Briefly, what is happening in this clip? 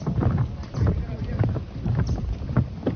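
Outdoor ambience: wind rumbling on the microphone, with scattered short high bird chirps and irregular soft knocks.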